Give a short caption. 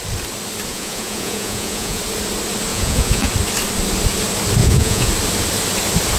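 Honey bees buzzing around an open hive. Irregular bumps, scrapes and a run of sharp clicks come from a plastic feed pail being gripped and lifted off the hive cover.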